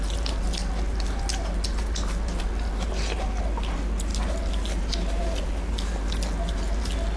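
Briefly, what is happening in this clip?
Close-miked eating sounds: chewing, lip smacks and the squish of rice and dal being mixed by hand, a steady scatter of small wet clicks over a steady low hum.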